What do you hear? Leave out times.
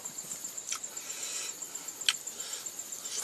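A steady high-pitched insect trill pulsing rapidly, with close, sharp lip smacks and chewing clicks from someone eating with his fingers.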